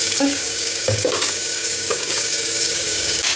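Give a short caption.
A steel spoon taps and clinks against a small steel bowl several separate times as powdered spices are spooned into curd. Under it runs a steady sizzle of tomatoes frying in a pressure cooker.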